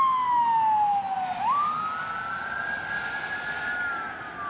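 Ambulance siren wailing: its pitch falls slowly, jumps back up about one and a half seconds in, holds high, then starts falling again near the end.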